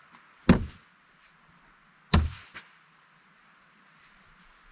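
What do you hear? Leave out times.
Cornhole bean bags landing on wooden cornhole boards.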